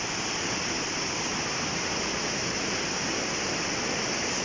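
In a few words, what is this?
waterfall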